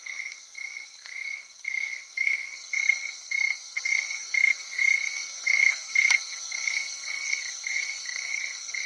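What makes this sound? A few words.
cricket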